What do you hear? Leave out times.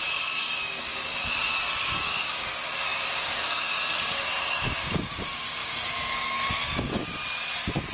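Electric drill running steadily with a sandpaper disc on a backing pad, sanding a cloudy plastic headlight lens. Its whine sags slightly in pitch now and then, with scattered scuffs and knocks of the pad against the lens.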